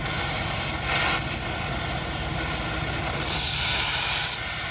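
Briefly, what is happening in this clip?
Oxy-acetylene cutting torch hissing as it cuts through a steel boat-trailer fender.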